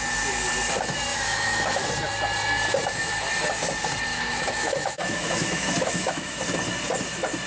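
GEKKO Facade cleaning robot with its rotating brush running on glass: a steady high whine over a hiss, with scattered small clicks and knocks. The sound breaks off for a moment about halfway through, then carries on.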